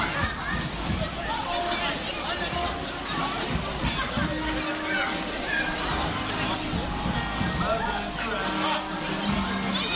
Peso da Regua, Lamego, Portugal. 23.06.2009 (the Porto wine way)
Peso da Régua, Portugal